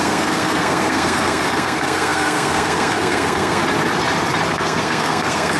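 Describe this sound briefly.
Heavy diesel earthmoving machinery running steadily, a continuous engine drone with occasional knocks.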